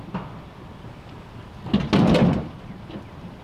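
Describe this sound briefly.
A series of sharp wooden knocks and thumps as pieces of firewood are dropped into the bed of a pickup truck.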